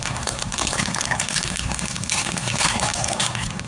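Clear plastic zip-top bag crinkling in the hands as it is pulled open and a plastic pinning tray is taken out: many small irregular crackles of thin plastic, over a faint steady hum.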